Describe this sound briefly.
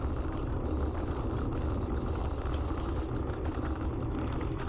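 Steady wind buffeting on a camera riding along with a mountain bike, over the rumble of knobby tyres rolling on a gravel and dirt road.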